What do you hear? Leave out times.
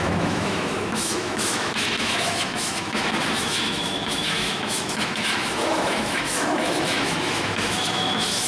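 Chalk writing on a chalkboard: irregular scratching strokes with light taps as words are written out, and a few brief high squeaks.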